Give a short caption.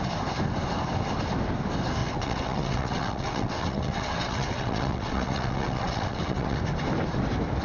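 Renault tractor's diesel engine and Welger combined round baler-wrapper running while baling and wrapping haylage.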